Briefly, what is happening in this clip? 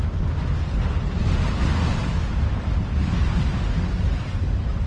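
Autorack freight cars rolling past on the rails in a steady low rumble, with wind buffeting the microphone and irregular swells of hiss.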